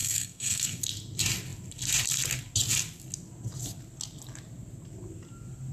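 Dry multani mitti (Fuller's earth clay) chunks crunching in a series of short, crisp crunches, about half a dozen in the first three seconds, thinning to small crackles by about four and a half seconds.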